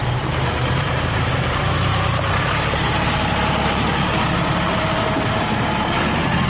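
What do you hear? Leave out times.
2018 Massey Ferguson 1736 compact diesel tractor running as it is driven across gravel.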